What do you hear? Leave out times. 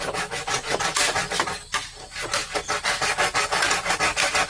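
Wood being cut by hand with a blade. It comes in two spells of dense rubbing strokes with sharp clicks.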